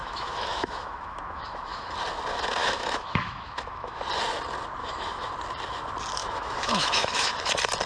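Rustling and scraping of brush and gear close to the microphone, with scattered crackles and one sharp knock about three seconds in.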